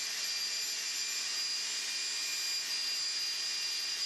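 Electric drill spinning a copper wire wheel brush, running steadily with a high whine, used to scrub burnt, charred polystyrene residue off an injection-moulding screw.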